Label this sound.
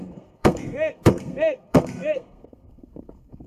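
rifle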